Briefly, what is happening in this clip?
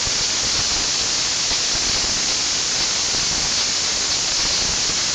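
BOPP adhesive tape slitting-rewinding machine running at speed, film feeding over its rollers and being slit and rewound.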